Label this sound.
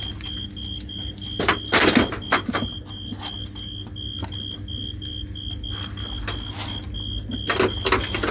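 handling noise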